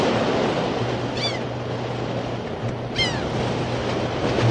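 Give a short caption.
Steady rain falling.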